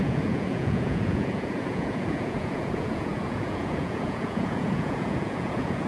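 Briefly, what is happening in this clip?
Whitewater River rushing over rocky rapids: a steady, loud wash of white water with an uneven low rumble underneath.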